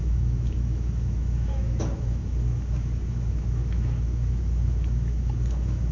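Steady low hum with faint hiss, and one faint click about one and a half seconds in.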